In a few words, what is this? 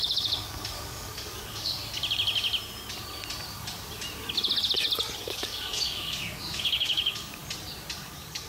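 bird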